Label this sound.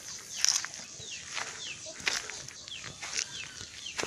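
bird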